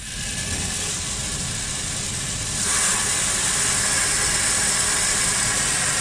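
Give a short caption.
Oxy-acetylene welding torch flame hissing.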